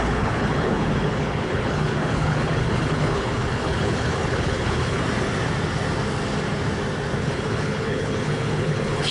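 Steady background noise like distant road traffic. Near the end comes one short, high chirp from a barn swallow.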